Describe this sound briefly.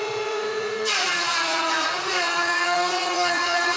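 Milwaukee 12V cordless electric planer spinning up to a steady high whine.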